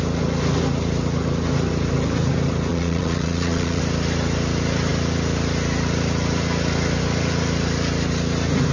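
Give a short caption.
A small engine-driven water pump runs steadily while water hisses out of a hose spray wand against the metal of a combine harvester.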